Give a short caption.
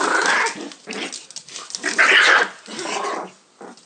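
Chihuahuas play-barking with short, sharp barks scattered through the clip.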